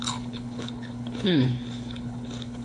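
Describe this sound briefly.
Close-miked chewing and crunching of homemade nacho chips, irregular crisp crackles and mouth sounds over a steady low hum.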